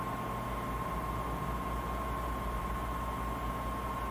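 Steady background hum and hiss, with a faint, thin, constant high tone; nothing starts, stops or changes.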